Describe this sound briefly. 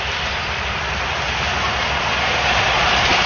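Goods train wagons rolling past on the track, a steady rumble with some clatter from the wheels.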